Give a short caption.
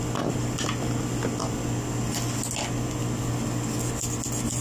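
Small plastic toy doctor instruments being handled and set down on a tabletop.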